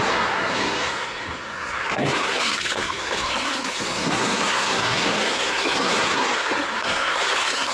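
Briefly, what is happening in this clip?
Small waves breaking on a pebble beach.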